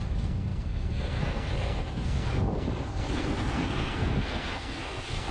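Wind rushing over a camera microphone together with a snowboard sliding and scraping over snow at speed, a steady noise with a heavy low rumble that eases a little near the end.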